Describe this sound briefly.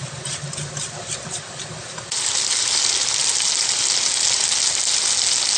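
A spatula stirs and tosses muthiya pieces in a hot kadhai, with scattered scrapes and taps against the pan.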